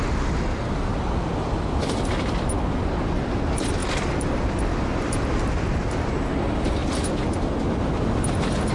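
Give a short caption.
Steady rushing noise on a bicycle-mounted camera riding through city streets: wind and rolling noise from the bike mixed with road traffic. A few short, sharp clicks stand out.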